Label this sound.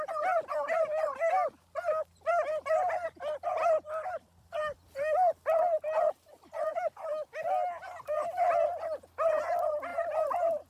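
dog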